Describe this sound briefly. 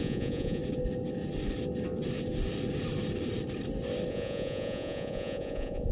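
Audio recorded on Mars by the Perseverance rover's microphone.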